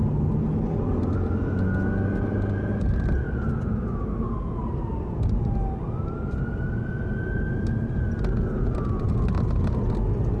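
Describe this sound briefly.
Fire department emergency vehicle's siren in wail mode.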